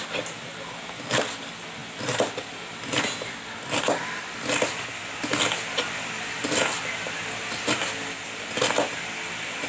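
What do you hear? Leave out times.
Kitchen knife slicing bitter melon into thin strips on a white cutting board.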